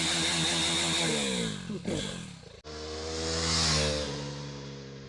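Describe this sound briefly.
KTM Duke 390's single-cylinder engine revved several times while standing.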